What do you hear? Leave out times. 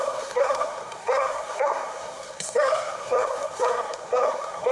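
Moose-hunting dog giving a stand bark (ståndskall).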